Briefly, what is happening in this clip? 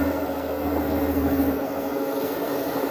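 Bobcat compact track loader's diesel engine running steadily at working revs with a constant hum.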